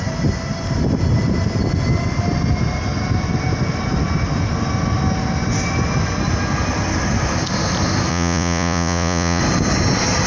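Class 59 diesel freight locomotive approaching and passing close by at low speed, its two-stroke V16 diesel engine running, the sound growing louder toward the end.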